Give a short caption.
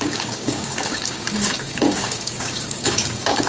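Hands squishing raw chicken pieces through a thick, wet green marinade paste in a plastic bowl: irregular wet squelches and smacks.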